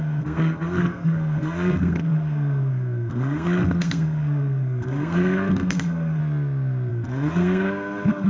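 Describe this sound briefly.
Hyundai i30N Fastback's 2.0-litre turbocharged four-cylinder being revved while stationary, heard at the exhaust.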